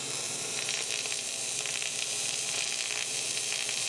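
TIG welding arc on an aluminium billet-runner intake manifold: a steady hiss with a faint electrical hum beneath it.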